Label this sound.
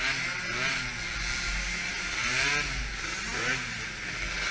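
quad engine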